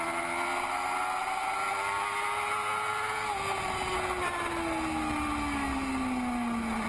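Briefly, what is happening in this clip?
BMW racing motorcycle's engine heard from onboard at race pace.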